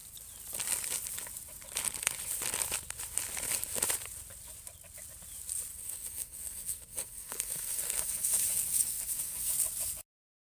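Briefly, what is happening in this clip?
Chickens clucking.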